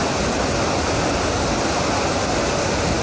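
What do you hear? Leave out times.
Steady rush of flowing, splashing water, a loud even hiss.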